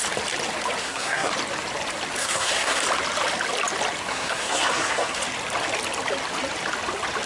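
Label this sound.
stream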